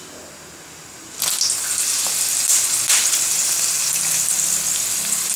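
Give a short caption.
Whole dried red chillies dropped into hot mustard oil for a tadka.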